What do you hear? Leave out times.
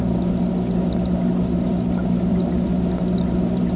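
Steady low hum and water rush of an aquarium filter, heard underwater through the GoPro's waterproof housing, with faint scattered ticks above it.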